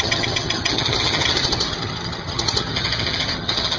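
Airsoft electric guns (AEGs) firing several short bursts of fast clicking shots, about a dozen a second, over a steady low hum.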